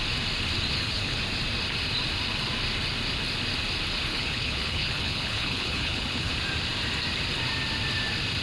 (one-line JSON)
{"title": "茅埔坑溪生態公園, Nantou County - Early morning", "date": "2015-04-30 06:00:00", "description": "Early morning, Crowing sounds, Bird calls", "latitude": "23.94", "longitude": "120.94", "altitude": "470", "timezone": "Asia/Taipei"}